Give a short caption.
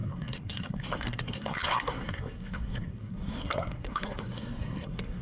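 Shallow seawater splashing and sloshing in irregular bursts.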